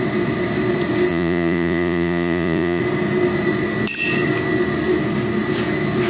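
A steel round-nose punch is set down on the anvil with a single sharp metallic clink and a brief ring, about three and a half seconds in. A steady background hum runs throughout.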